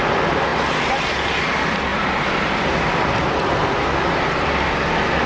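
Steady road and engine noise of a moving car, heard from inside its cabin, with a low rumble underneath.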